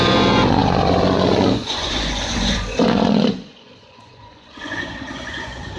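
Semi truck's air horn sounding loudly as the truck goes by, its pitch dropping, then stopping within the first two seconds. The truck's engine noise follows, with a short loud burst about three seconds in, and falls away sharply near the fourth second.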